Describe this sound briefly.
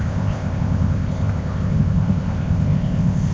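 A low, steady engine-like rumble with a faint hum, swelling slightly a couple of times, like a motor vehicle running at a distance.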